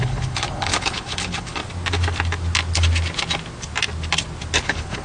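Small screwdriver turning the laptop heatsink's hold-down screws, giving quick, irregular small metallic clicks and ticks.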